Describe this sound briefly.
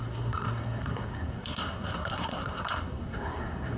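Small dog crunching and chewing pieces of dry kibble: scattered sharp crunches.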